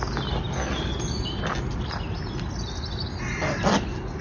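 Birds chirping and calling in the background, with a louder call near the end.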